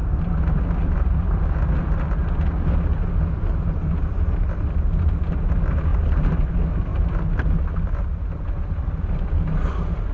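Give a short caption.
Vehicle in motion: a steady, loud, low engine and road rumble.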